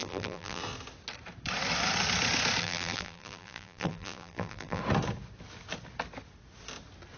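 Handling noise from work at a car battery's terminals and cover. A harsh rasping, rattling noise starts about one and a half seconds in and lasts a second and a half, followed by a few light clicks and knocks.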